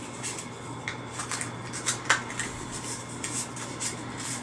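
A sheet of thin paper rustling as hands roll it into a cone, in short scratchy strokes, with one sharper click a little past halfway.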